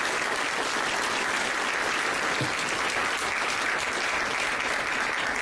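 Audience applauding, a dense, even clapping that starts to thin near the end, with single claps standing out.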